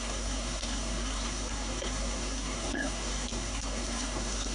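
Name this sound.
eating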